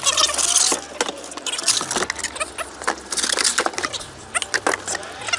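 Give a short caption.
Cardboard blender box being opened and unpacked by hand.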